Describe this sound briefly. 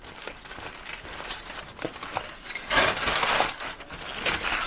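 Crumpled aluminium foil crinkling and rustling as it is pulled open by hand. It comes in several louder bursts.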